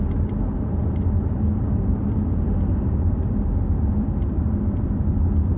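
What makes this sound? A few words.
car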